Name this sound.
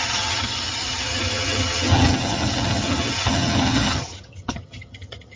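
drill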